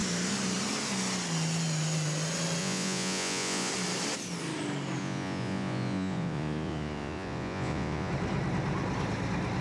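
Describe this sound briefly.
Turbocharged diesel engine of a John Deere 8330 Limited Pro Stock pulling tractor at full power under load during a pull. A high turbo whine rises over the engine, whose pitch wavers as it works.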